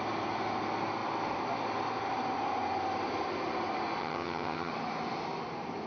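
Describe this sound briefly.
John Deere 6910 tractor's six-cylinder diesel engine working steadily under load, pulling a power harrow and combination drill. It gets a little louder as the tractor comes closer.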